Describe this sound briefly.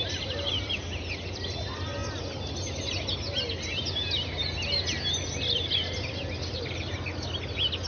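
A chorus of many small birds chirping and singing, a dense, continuous flurry of short high calls, over a steady low hum.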